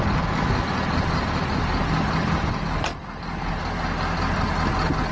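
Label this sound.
diesel truck engine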